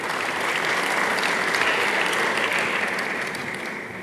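Audience applauding, building over the first second, holding steady, then dying away toward the end.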